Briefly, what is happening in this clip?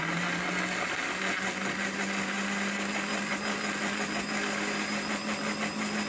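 Electric countertop blender pureeing chopped garlic, onion and ginger.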